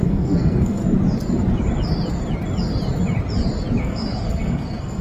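Birds calling over a low steady rumble: a repeated series of short downward-slurred whistled notes, louder in the middle, with fainter high chirps repeating at an even pace.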